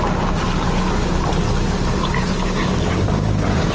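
Boston terrier chewing and licking a treat from a hand: scattered small wet clicks and smacks, over a steady low hum.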